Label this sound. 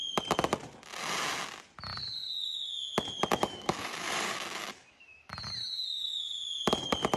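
fireworks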